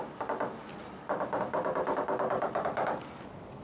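A stylus tapping rapidly on the screen of an interactive whiteboard as dashed lines are drawn, about ten taps a second. There are two runs of taps: a short one at the start, then a longer one of nearly two seconds.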